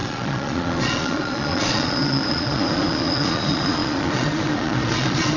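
Berlin S-Bahn electric train running along the elevated viaduct, heard from inside the carriage: a steady rumble of wheels on rails. About one and a half seconds in, a high, thin wheel squeal sets in and lasts about two seconds, with a couple of sharp clicks just before it.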